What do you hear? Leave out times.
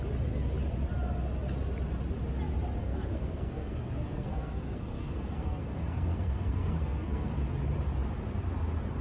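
Busy city street ambience.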